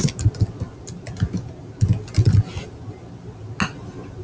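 Typing on a computer keyboard: a quick run of key clicks at the start, another short run about two seconds in, and a single sharper click near the end.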